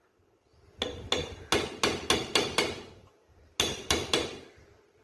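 A hammer striking a steel punch set against a C-clamp's screw and swivel pad, with sharp, ringing metallic blows. There is one blow, then a quick run of about seven at roughly three to four a second, then a pause and four more.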